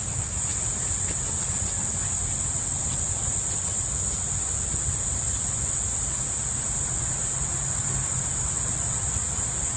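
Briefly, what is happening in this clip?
Insect chorus in a summer field: a faint, unbroken high-pitched trill over a low, even background rumble.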